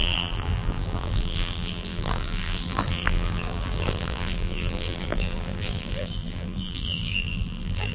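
Songbirds chirping and singing in short scattered phrases over a steady low outdoor rush, with a few sharp ticks or snaps around the middle.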